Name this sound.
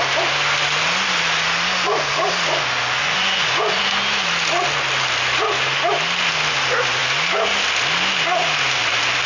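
dog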